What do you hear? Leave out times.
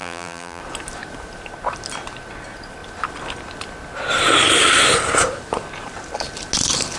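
Balut eggshell being cracked and picked away with the fingers: many small sharp clicks and crackles of breaking shell.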